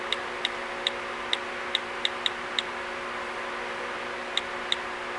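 Key clicks of an iOS on-screen keyboard as login details are typed: a string of short, sharp taps at an uneven pace, with a pause of nearly two seconds about halfway. A faint steady hum runs underneath.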